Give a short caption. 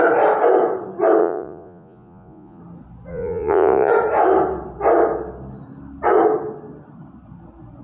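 Dog barking in repeated clusters of several sharp barks, with short quieter pauses between the clusters.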